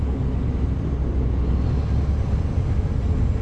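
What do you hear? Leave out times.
Caterpillar C13 straight-six diesel of a NABI 40-foot transit bus, heard from the rear seat, working and easing off as the bus drives.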